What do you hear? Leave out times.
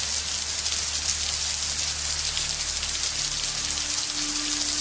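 Underwater sea ambience: a dense, fine crackling hiss like light rain.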